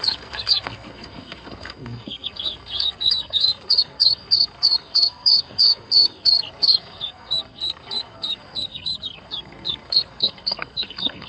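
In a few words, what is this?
duckling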